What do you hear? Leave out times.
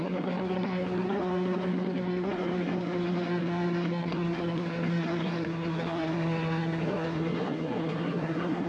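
Outboard motors of bass boats running at speed across the water: a steady engine drone.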